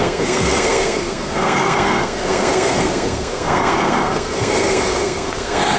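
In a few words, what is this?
breathing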